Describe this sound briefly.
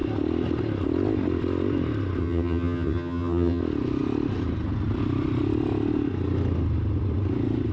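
Four-stroke pit bike engines running under way on a dirt track, the pitch rising and falling with the throttle and gear changes.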